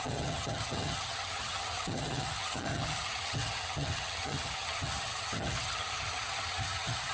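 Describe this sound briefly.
Diced onions and garlic sautéing in olive oil in a nonstick frying pan: a steady sizzle, with a spatula scraping and knocking against the pan at irregular moments as they are stirred.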